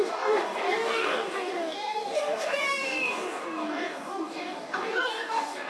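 Many children's voices at once, an audience chattering and calling out over each other in a large hall.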